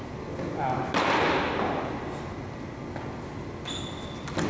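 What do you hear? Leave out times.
Steel training swords clashing while sparring.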